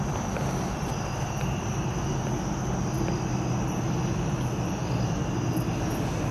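Steady chorus of night insects trilling at a constant high pitch, over a low steady hum.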